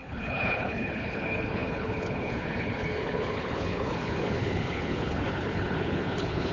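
Jet airliner passing low overhead: a steady engine roar with a high whine that falls slowly in pitch as it goes by. The sound comes in abruptly just after the start.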